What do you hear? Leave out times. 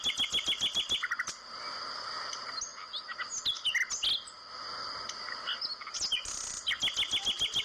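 A flock of budgerigars chirping and chattering.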